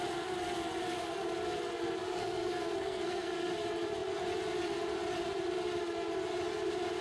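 Engines of a pack of Formula Renault 3.5 single-seater race cars running at high revs, a loud, steady whine in which several pitches overlap and slide down as the cars pass.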